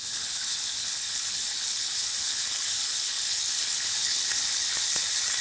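Beef burger patty sizzling on a hot grill grate: a steady hiss with a few small pops near the end.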